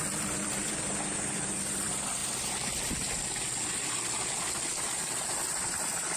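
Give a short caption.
Steady rush of water from a deep-well submersible pump's outlet.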